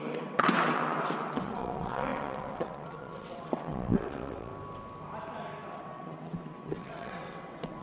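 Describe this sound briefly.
Hard cricket-ball impacts in an indoor net hall.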